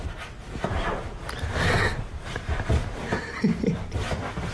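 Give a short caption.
A person laughing in short bursts.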